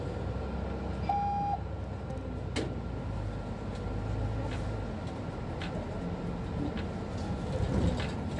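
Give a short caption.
Mercedes-Benz Citaro C2 city bus heard from inside the cabin while driving.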